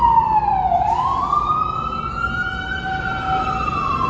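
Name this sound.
siren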